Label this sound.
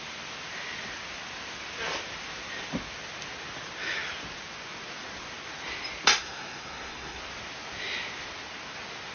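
breathing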